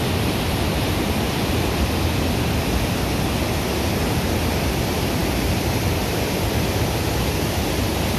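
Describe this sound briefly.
Loud, steady rush of a waterfall's whitewater tumbling over boulders.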